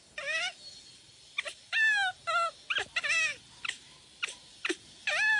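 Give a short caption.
Baby macaque crying.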